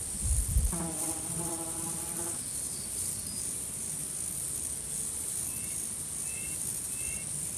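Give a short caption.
Steady high-pitched insect chorus.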